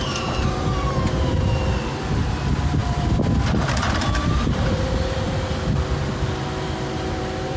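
Hi-rail pickup truck running slowly along the rails: a low engine rumble with a few knocks about three and a half seconds in, and steady tones plus a slowly falling tone in the background.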